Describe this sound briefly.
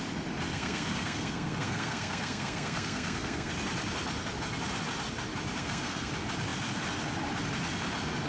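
Freight cars of a fast-moving mixed freight train rolling past: a loud, steady rumble of steel wheels on rail, with a recurring clickety-clack as the wheels cross the diamond and the rail joints.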